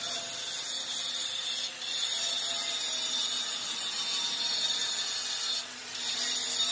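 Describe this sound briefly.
Handheld angle grinder running steadily with its disc pressed against the steel of an excavator bucket, a steady high grinding hiss over the motor's whine.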